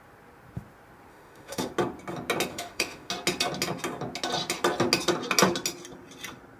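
A thin stirrer rattling and clinking against the inside of an aluminium soda can of water: rapid, irregular metallic clinks and scrapes that start about two seconds in and stop shortly before the end.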